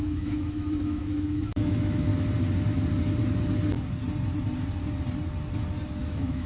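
Steady low mechanical rumble with a constant hum, broken by a sudden brief drop about one and a half seconds in.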